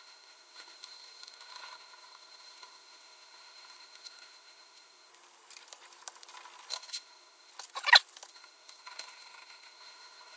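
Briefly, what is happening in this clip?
Wrench and metal handling noises on an engine's cylinder-head nuts.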